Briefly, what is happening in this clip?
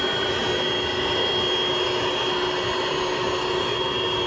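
Air blower running steadily with a high whine, blowing air into the harvester's diesel engine to force the old engine oil out of the drain faster.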